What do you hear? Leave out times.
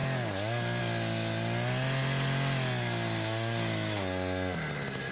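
Two-stroke chainsaw engine on a wheeled push-type chain brush cutter running at high revs while the chain cuts brush and saplings.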